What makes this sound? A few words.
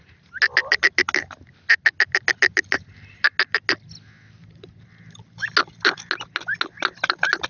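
francolin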